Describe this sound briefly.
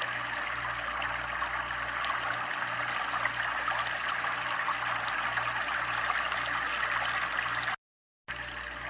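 Waterfall pouring onto rocks into a whitewater stream: a steady, even rush of falling water.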